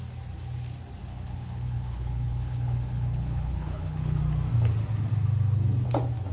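A low, steady engine-like rumble that grows louder about four and a half seconds in, over faint sizzling of fritters frying in oil in a steel pan. A light knock a little before the end.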